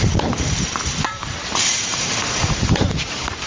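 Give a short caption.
Tennis ball struck by racket and bouncing on a hard court.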